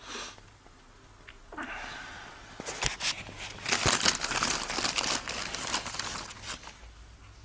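A clear plastic bag of seeds crinkling and rustling as it is handled, building up about one and a half seconds in and loudest in the middle, with a few light knocks.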